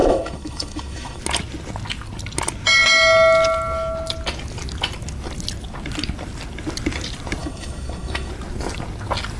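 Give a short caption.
Close-miked eating sounds: chewing, lip smacks and small mouth clicks from people eating rice and curry by hand.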